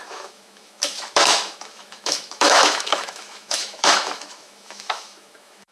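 Partly filled plastic water bottle flipped and dropping onto a wooden floor: a series of knocks and clatters as it lands and tips over, the loudest about a second and a half and two and a half seconds in.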